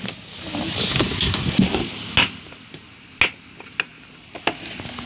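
Handling noise from a phone being held and covered. Soft rustling for about two seconds, then a few sharp clicks or taps roughly a second apart.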